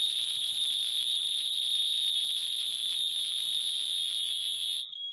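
Fire alarm sounder on a Kidde Aegis suppression release system giving a loud, continuous high-pitched tone that cuts off suddenly about four and a half seconds in. The system is in alarm, with its agent-discharge countdown running.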